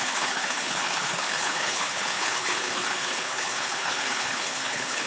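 Heavy tanker truck's engine running steadily, an even, unbroken mechanical noise with a broad hiss.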